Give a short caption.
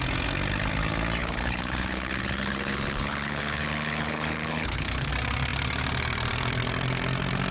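Tractor engine running and revving up again and again.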